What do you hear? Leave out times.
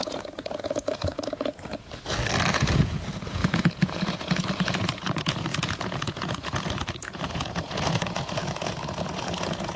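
Silicone bristle scrubbing glove rubbed and brushed against a microphone: a dense, crackly scratching made of many fine ticks, with a few short pauses.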